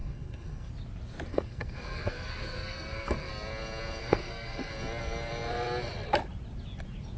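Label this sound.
toy garbage truck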